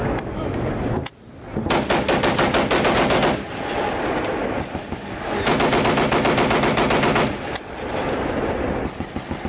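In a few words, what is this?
machine gun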